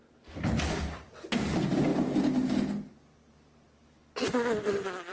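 A door being kicked in: a loud crash about half a second in, then a second, longer crashing and rattling of the door as it bursts open. Near the end a voice cries out.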